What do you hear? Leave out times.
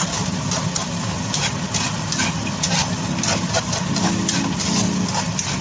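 A spatula scraping and knocking against a granite-coated wok in quick irregular strokes as chicken and peanuts are tossed and stir-fried, over a steady low hum.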